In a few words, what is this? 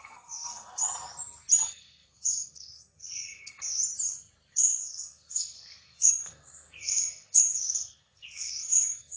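bird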